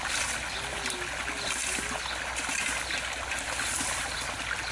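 Water pouring from the end of a hose into a shallow muddy pool, a steady splashing rush.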